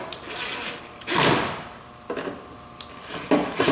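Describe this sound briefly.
A handful of short clunks and scrapes of hand-work against a car's metal firewall as a heater-hose adapter is fitted.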